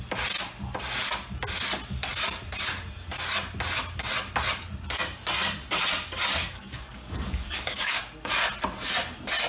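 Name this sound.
cabinet scraper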